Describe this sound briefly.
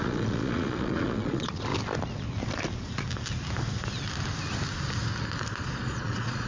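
Ochre (partially hydrated iron oxide) thermite burning in a terracotta flower pot.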